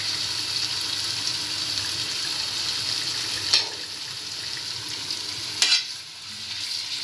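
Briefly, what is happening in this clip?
Marinated chicken pieces frying in oil in a kadai on a low flame: a steady sizzle.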